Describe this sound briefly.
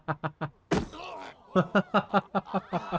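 A man laughing hard in a fast run of ha-ha bursts.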